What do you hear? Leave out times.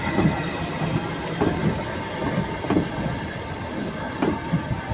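Steam tank locomotive 41312, an LMS Ivatt Class 2MT 2-6-2T, moving off.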